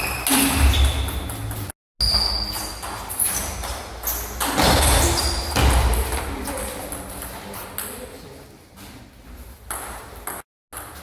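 Table tennis ball clicking off the bats and the table during rallies. A louder noise comes about half a second in and again from about four and a half to five and a half seconds in. The sound cuts out completely twice, briefly.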